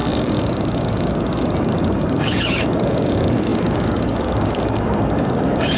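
Steady wind and water noise around a wader in open bay water, broken by three short raspy sounds about three seconds apart.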